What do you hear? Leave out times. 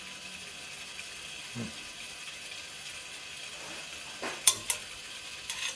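Steady rushing hiss of a fume hood's extractor fan, with a scattering of light clicks and taps from glassware and fittings being handled.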